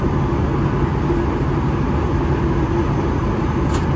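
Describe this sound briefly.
Cabin noise of a Boeing 737-800 with its CFM56-7B turbofans running at low power during ground movement: a steady rumble with a constant low hum, unchanging throughout.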